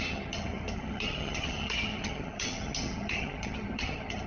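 A hand patting rapidly on the palm of the other hand, turning over between palm and back, as in the bedside test for rapid alternating movements (dysdiadochokinesis): regular slaps about three a second, stronger and weaker ones alternating.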